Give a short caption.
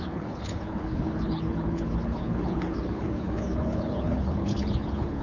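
Steady outdoor background noise with small birds chirping now and then, and a few faint clicks as diagonal cutters snip the stray braid wires of a coax cable at an N connector.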